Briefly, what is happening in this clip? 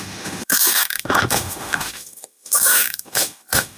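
Close-up handling noise of hands working electrical wires and clear plastic tubing on a motorcycle: irregular bursts of rubbing and scraping with sharp clicks.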